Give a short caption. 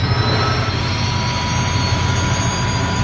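Piaggio P.180 Avanti's turboprop engine running on the ground, heard from the cockpit: a steady low drone with a turbine whine that rises slowly in pitch.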